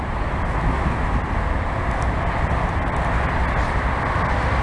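Wind buffeting the microphone: a steady rushing noise with a fluttering low rumble.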